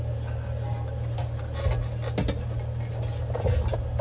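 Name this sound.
car parts handling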